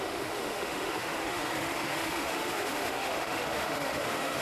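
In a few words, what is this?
tractor engine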